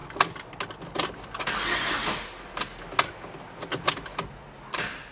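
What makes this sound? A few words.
car starter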